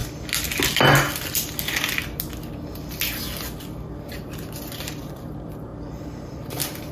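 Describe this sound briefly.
Dry, papery onion skin peeled off by hand, crackling and tearing.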